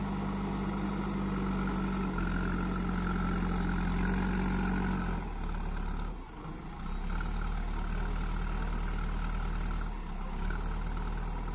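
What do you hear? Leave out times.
JCB 3DX backhoe loader's diesel engine working the front loader as it pushes and lifts soil.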